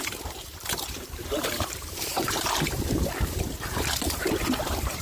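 Water splashing and sloshing with irregular knocks, and wind buffeting the microphone.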